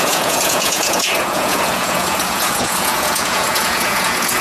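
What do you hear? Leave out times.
Circular sawmill blade running.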